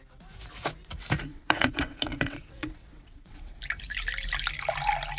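Several sharp knocks and clicks, then water running in a steady hiss from about four seconds in.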